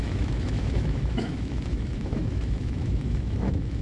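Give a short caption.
Steady, loud wind rumble buffeting the microphone, with road noise from a vehicle travelling along the road.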